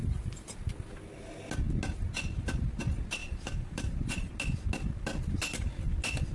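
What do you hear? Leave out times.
Blacksmith's hammer striking a red-hot steel billhook blade, forged from a power tiller's plough share, on a steel anvil.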